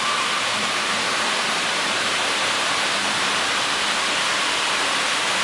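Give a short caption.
Water pouring down a curved, stepped water-wall fountain, making a steady rushing splash with a hiss-like high-pitched sound.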